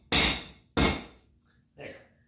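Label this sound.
hammer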